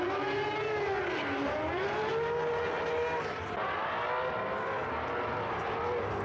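Drift cars' engines running at high revs. The pitch swings up and down as the throttle is worked through the drift, and more than one engine is heard at once.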